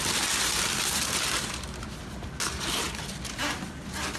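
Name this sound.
tissue paper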